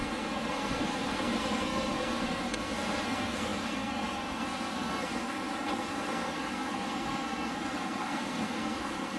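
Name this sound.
wind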